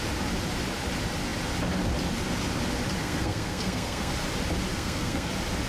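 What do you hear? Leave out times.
Steady running noise inside a moving Metro-North M2 electric railcar: a continuous low rumble of wheels on rail and the car's running gear.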